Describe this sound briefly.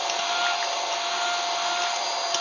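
Aorika 120 W cordless handheld vacuum running steadily, a high motor whine over rushing air, as it sucks up nickels; a few clicks as coins are drawn into its clear dust cup.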